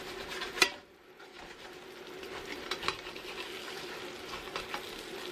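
Floured liver slices sizzling in hot coconut oil in a stainless steel skillet, with a loud sharp clack about half a second in and a few lighter taps and scrapes of a spatula against the pan around two and a half seconds in.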